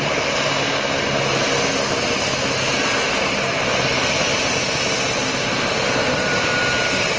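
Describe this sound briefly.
AgustaWestland AW139 twin-turbine helicopter running on the ground with its rotors turning: a steady turbine whine over the rotor noise, holding level throughout.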